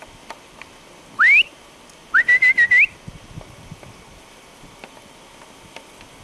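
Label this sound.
whistle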